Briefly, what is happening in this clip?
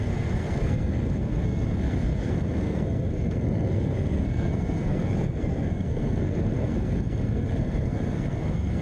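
A 1985 Honda CBX 750P's inline-four engine running at road speed while riding, mixed with a steady, loud rush of wind and road noise on the bike-mounted camera.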